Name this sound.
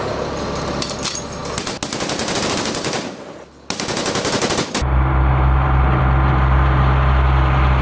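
machine gun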